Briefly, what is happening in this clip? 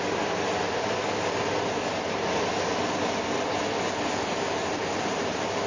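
Steady hiss of a spray gun misting liquid onto a small wooden fishing lure in the spray-chrome process, over a steady low machine rumble.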